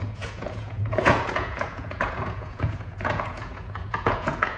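Paperboard ink-cartridge box being opened by hand: an irregular run of short scrapes, crinkles and light taps as the flaps are pulled apart.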